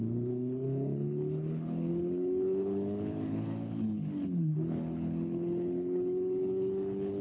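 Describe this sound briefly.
FR-S/BRZ/GT86 2.0-litre flat-four boxer engine, heard from inside the cabin, accelerating hard through the gears with its throttle controller in the sharpest Sport 9 mode.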